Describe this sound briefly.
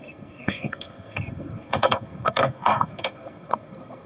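Small screwdriver working the metal hinge screws of a laptop chassis: scattered sharp clicks and light metallic taps.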